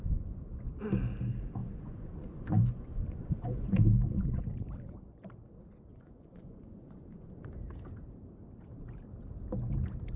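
Sea water lapping and slapping against a plastic kayak hull in uneven surges, easing off midway and building again near the end, with scattered small clicks.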